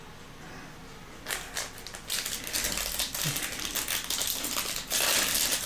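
Trading card pack wrappers crinkling and tearing as packs are ripped open. The crackling starts about a second in and is loudest near the end.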